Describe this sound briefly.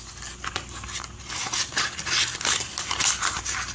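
Paper banknotes and a clear plastic zippered envelope in a cash budget binder rustling as bills are handled and slipped inside.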